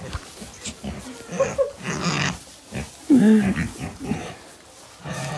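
A pig grunting close to the microphone in several short bursts, the loudest about three seconds in.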